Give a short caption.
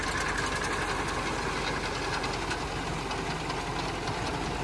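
Fiat 480 tractor's diesel engine running steadily, driving a front-mounted reaper through standing wheat.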